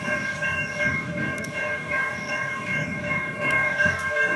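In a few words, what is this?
crossing bell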